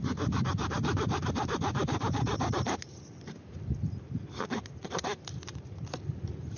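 A Swiss Army knife's wood saw blade cutting wood in a fast, even rasp for about three seconds, then stopping, followed by a few scattered scrapes and knocks.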